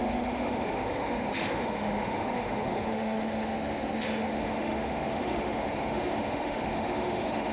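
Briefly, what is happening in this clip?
Steady hum of machinery running, with four sharp clicks spread through it.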